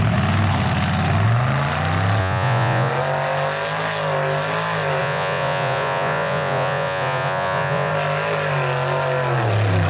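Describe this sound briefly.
Lifted Chevy Silverado mega truck's engine revving hard as it drives through a mud pit.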